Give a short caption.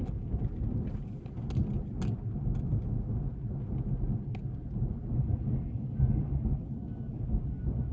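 Car driving on a rough, worn road, heard from inside the cabin: a steady low rumble of tyres and engine.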